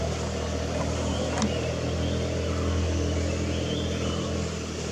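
A vehicle engine idling with a steady low hum, with a single sharp click about one and a half seconds in.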